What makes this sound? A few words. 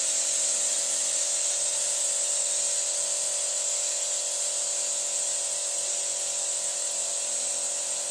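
engine cleaner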